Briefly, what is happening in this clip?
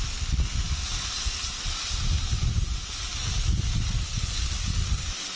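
Redfish fillets sizzling on a hot gas grill: a steady hiss as Italian dressing marinade is poured over them.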